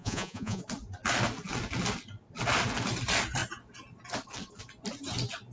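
Foil wrapper of a hockey-card pack crinkling and tearing as it is ripped open by hand, in irregular rustling bursts, the loudest about one to three seconds in.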